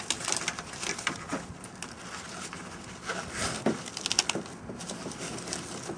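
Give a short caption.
Backpack straps and buckles being handled and adjusted: irregular rustling, scraping and sharp clicks in bursts.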